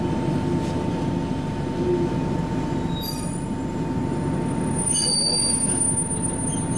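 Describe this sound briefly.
A Roslagsbanan X10p electric train pulling in alongside at low speed and stopping, heard from inside a standing train with its steady low hum and a constant thin whine.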